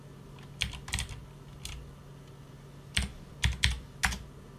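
Computer keyboard being typed on: separate keystroke clicks, a few about a second in, then a quick run of keystrokes near the end.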